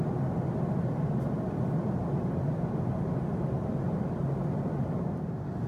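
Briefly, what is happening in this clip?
Steady cabin noise of an Airbus A330-300 in flight: a low, even rush of airflow and engine noise.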